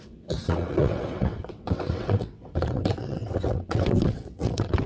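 Irregular handling noises: soft knocks and rustling as bread dough is set into an oiled stainless steel mixer bowl, with a cluster of louder knocks about four seconds in.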